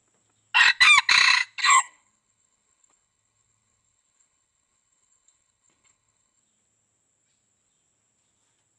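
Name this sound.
junglefowl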